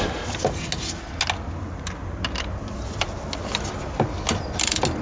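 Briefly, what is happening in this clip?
Scattered metallic clicks and clinks of a ratchet wrench with a Torx bit undoing the injector bracket bolts on a diesel engine, with a handful of louder sharp knocks as tool and bolts are handled.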